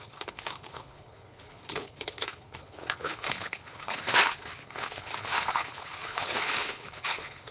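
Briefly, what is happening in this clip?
Plastic poly mailer and bubble wrap crinkling and crackling as a package is cut and pulled open.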